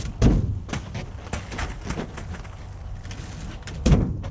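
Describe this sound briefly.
Rolls of black plastic mesh being rolled off a flatbed trailer.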